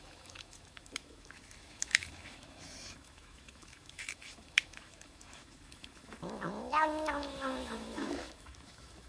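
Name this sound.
cat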